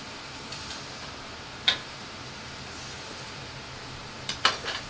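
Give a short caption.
Metal utensils clinking against a wok and pots on a gas range: a few sharp clinks.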